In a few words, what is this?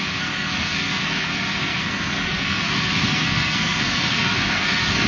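tractor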